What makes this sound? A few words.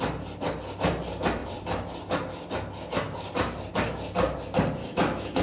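rubbing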